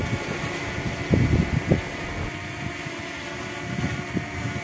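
Wind buffeting the microphone in a few low gusts, over a steady mechanical hum made of several fixed tones.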